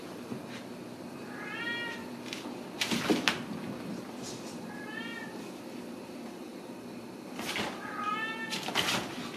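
Ragdoll kittens giving three short, high mews a few seconds apart, with scuffs and bumps of a collapsible fabric play cube being knocked about on the floor; the loudest bump comes near the end.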